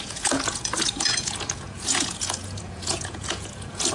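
Hands squeezing and pressing clear purple slime, giving wet, sticky clicks and pops at irregular intervals, the sharpest a little over a second in.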